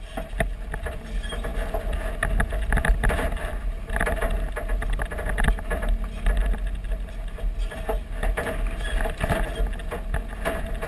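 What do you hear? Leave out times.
Toyota Tacoma pickup driving over a rough dirt track.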